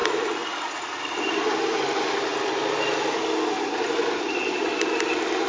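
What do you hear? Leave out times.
Radio-controlled model Nashorn tank destroyer driving in stop-and-go spells.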